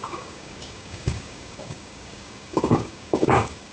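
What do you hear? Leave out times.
A dog gnawing on a large bone.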